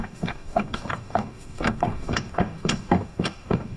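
Quick, irregular knocks and clicks, about four or five a second, from the driveline of a BMW 335i fitted with a one-piece driveshaft and a Ford 8.8 limited-slip differential with carbon clutches. The owner says this noise is normal for the setup.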